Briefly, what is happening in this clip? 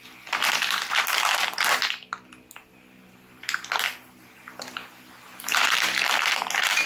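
A foil-lined plastic snack packet of Nissin Bread Stix crinkling as it is handled and squeezed, in repeated loud bursts with short pauses between.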